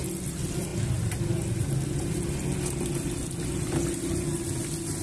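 Battered chicken deep-frying in a steel fryer, the hot oil bubbling and sizzling with a steady hiss, over a loud, steady low rumbling hum.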